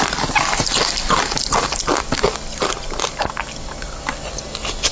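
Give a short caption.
Close-miked crunching and chewing of matcha-powdered ice.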